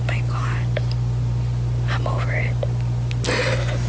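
A woman whispering softly in short breathy phrases, with a stronger breathy burst near the end, over a steady low hum.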